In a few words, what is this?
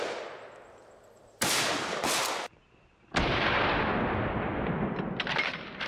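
shotgun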